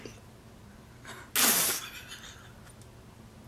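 A single sharp burst of breath from a young woman about a second in, a stifled laugh bursting out through her lips.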